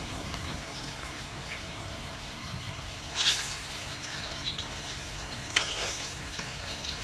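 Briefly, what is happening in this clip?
Ripe plantain slices sizzling with a fine crackle as they fry in hot oil in a skillet, with several sharp clicks of metal tongs against the pan as the slices are laid in.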